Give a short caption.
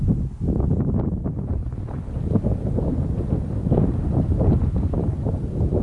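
Wind buffeting the action camera's microphone on open water: a loud, low rumble that swells and drops in irregular gusts.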